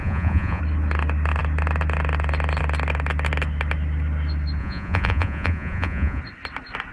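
A steady low motor hum that cuts off about six seconds in, with a run of clicks and rattles in the first few seconds.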